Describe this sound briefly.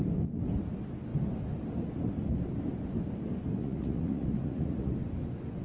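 Thunder rolling through a rainstorm.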